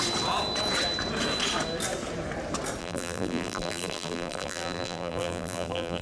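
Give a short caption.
Fencers' feet shuffling and tapping on the fencing strip.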